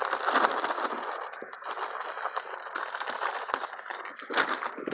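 Fresh riced cauliflower sizzling and crackling on a hot Blackstone gas griddle, with a plastic bag crinkling as it is shaken out near the end.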